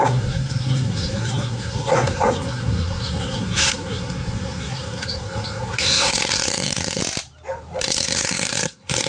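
Cordless impact wrench running down the top nut on a freshly fitted strut mount bearing: one long burst about six seconds in, a second burst, then three short blips near the end as the nut tightens. Earlier a dog barks twice in quick pairs.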